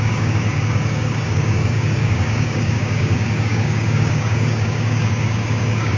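Steady mechanical hum with an even rushing noise, unchanging in pitch and level.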